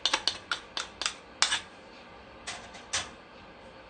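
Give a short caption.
A small dish and spatula clinking and tapping against a stainless steel mixing bowl as seasonings are scraped in. A few clinks come first.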